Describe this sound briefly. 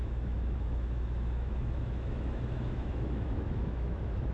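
A car being driven, heard as a steady low rumble of engine and road noise, with some wind on the microphone.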